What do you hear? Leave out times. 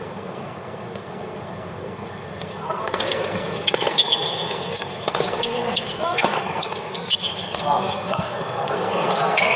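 Tennis rallies on a hard court: repeated sharp racket strikes and ball bounces, with crowd applause and cheering swelling up after points and cutting off suddenly.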